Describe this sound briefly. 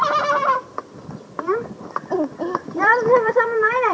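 Young children's high-pitched voices, calling out, squealing and babbling in short bursts throughout, with no clear words.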